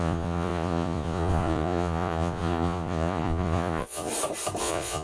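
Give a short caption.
Latex balloons rubbing against each other as they are handled and pressed into a balloon-ring frame.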